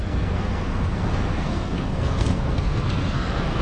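Steady low rumble of wind buffeting the microphone, with road traffic noise underneath.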